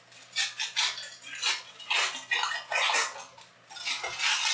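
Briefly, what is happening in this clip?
Stiff Topps Chrome trading cards being flipped through and sorted by hand, giving a string of sharp clicks and snaps. Between them come short bursts of crinkling and rustling from the foil pack wrappers.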